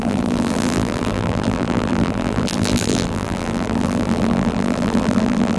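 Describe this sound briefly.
KONE M traction elevator car travelling through its shaft.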